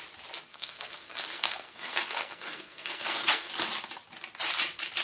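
Paper wrapping crinkling and tearing as it is pulled off a small package by hand, in irregular crackly rustles.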